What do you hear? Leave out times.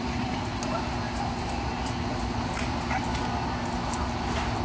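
Steady indoor background hum with a faint low tone under it, and scattered faint clicks and taps.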